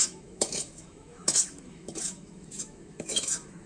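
Metal spatula scraping cooked green beans and potato out of a steel wok into a stainless steel bowl: an irregular series of about seven sharp scrapes and clinks of metal on metal.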